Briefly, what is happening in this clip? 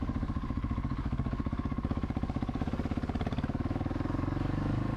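Husqvarna 701 Supermoto's single-cylinder engine running as the bike is ridden, its note rising and falling with the throttle.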